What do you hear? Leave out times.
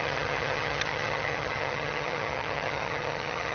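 White 4-155 tractor running steadily while its snowblower throws snow: an even engine drone under a rushing hiss of blown snow, growing gradually fainter as the tractor moves off.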